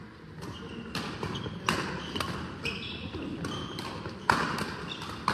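Badminton rackets striking a shuttlecock in a fast doubles rally: a quick series of sharp hits, the loudest about four and a half seconds in, with court shoes squeaking on the sports hall floor between them.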